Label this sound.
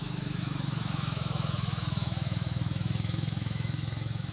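engine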